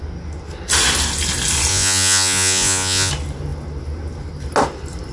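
Water spraying from a handheld shower head onto the potting soil of a freshly repotted plant, the first watering after repotting. The flow starts about a second in and stops abruptly about two and a half seconds later. A single short knock follows near the end.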